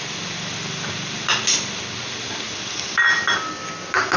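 Kitchen dishes being handled: a bowl clinking and knocking about six times, the loudest clink about three seconds in and ringing briefly.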